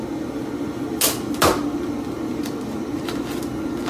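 Two sharp plastic clacks about half a second apart, a little over a second in, followed by a few faint ticks: hard plastic action figures knocking together as they are played with.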